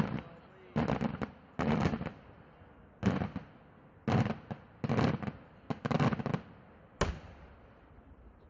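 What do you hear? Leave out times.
Daytime aerial fireworks.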